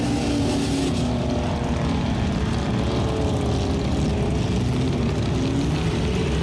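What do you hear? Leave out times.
Suzuki Samurai's four-cylinder engine revving up and down under load as it churns through a deep mud hole, with other trucks' engines running.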